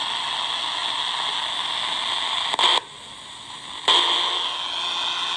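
Tecsun R9012 shortwave radio hissing with static from its speaker as the band is changed. About two and a half seconds in there is a click and the hiss drops for a second. Then the static returns with a steady low tone and faint whistles sliding in pitch.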